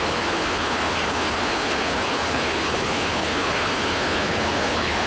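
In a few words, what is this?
river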